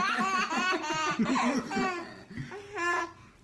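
A baby laughing, a run of short, pulsed laughs that die away about three seconds in.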